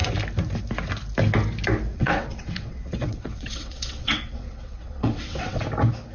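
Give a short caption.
A plastic spatula stirring and scraping in a nonstick frying pan of chicken in simmering broth, with irregular knocks and light splashes.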